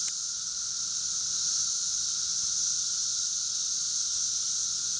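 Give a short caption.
Chorus of 13-year periodical cicadas: a steady, unbroken high-pitched buzz with a lower, steady whine beneath it.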